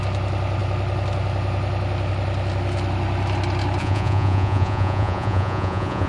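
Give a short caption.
Tractor engine running steadily while driving a PTO forestry winch, with a strong low hum.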